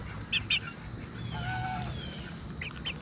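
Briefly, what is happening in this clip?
Domestic geese honking in a few quick runs of calls, with softer clucking from chickens close by in between.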